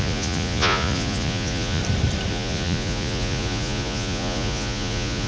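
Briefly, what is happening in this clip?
Steady hiss of background noise with a few light knocks.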